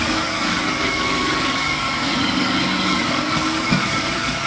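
Electric pumpkin-grating machine running steadily with a whirring motor as pumpkin is pushed down its feed tube and grated. One knock comes near the end.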